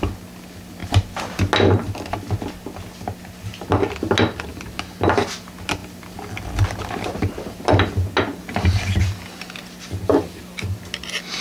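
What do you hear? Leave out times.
Irregular clicks, taps and scrapes of a wooden-handled steel tool working a heavyweight copper strip against a wooden forming jig, bending the copper by hand into a lion-shaped cookie cutter. A steady low hum runs underneath.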